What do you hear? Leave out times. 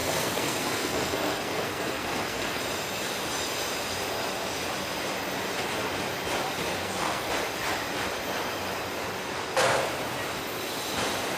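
Freight train of autorack cars rolling past close by: a steady rush and rumble of steel wheels on rail, with stretches of rhythmic clicking as wheelsets cross rail joints.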